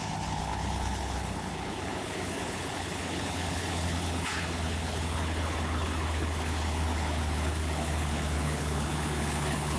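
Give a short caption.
Heavy trucks and other traffic passing on a busy highway: diesel engines running with a steady low drone under tyre and road noise.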